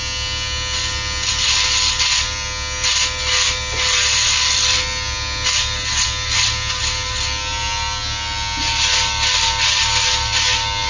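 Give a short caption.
Electric hair trimmer running with a steady buzz, growing louder and harsher in passes as the blade cuts against the scalp.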